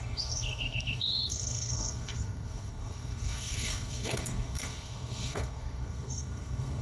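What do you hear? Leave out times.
Small songbirds chirping: long runs of quick, high repeated chirps, with a few lower trills later on, over a faint steady background hum.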